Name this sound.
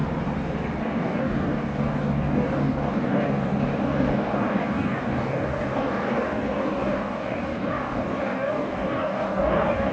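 engine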